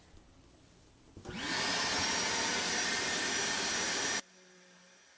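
An electric motor whines up to speed about one and a half seconds in, runs steadily for about three seconds, then stops abruptly.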